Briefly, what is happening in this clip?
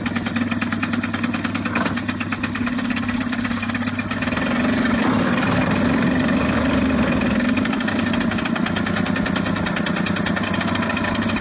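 Suzuki DT4 two-stroke single-cylinder outboard running in a test barrel of water, its revs rising and falling several times as the throttle is opened and closed. The propeller churns the water in the barrel.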